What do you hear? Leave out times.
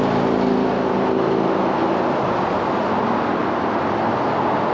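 Steady road traffic noise.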